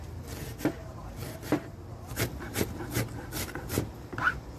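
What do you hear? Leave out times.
A metal spoon knocking against a ceramic bowl as a chopped tomato, onion and cilantro salad is stirred.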